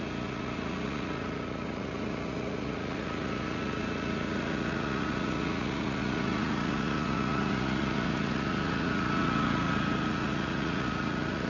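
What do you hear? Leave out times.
Walk-behind brush mower's small single-cylinder gasoline engine running steadily at working speed while mowing a path through tall grass.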